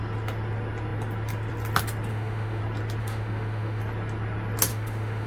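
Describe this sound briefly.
A few short, sharp clicks from hands handling a thin cured UV-resin shell studded with glass gems, about four spread through, over a steady low hum.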